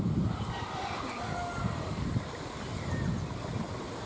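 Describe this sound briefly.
Wind buffeting the microphone outdoors, an uneven low rumble that rises and falls in gusts.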